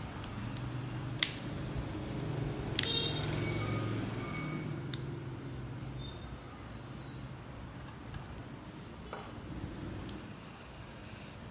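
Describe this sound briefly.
Hand work on a small plastic phone: sharp clicks as the housing parts are pressed and snapped together, and runs of quick scratchy strokes as a toothbrush scrubs the plastic, over a low steady hum.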